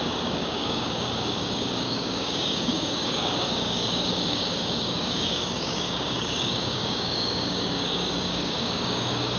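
Toy quadcopter drone's motors whining, the pitch rising and falling as it flies, over a steady chorus of crickets. Two short beeps near the end, from the controller being switched to a higher flight rate.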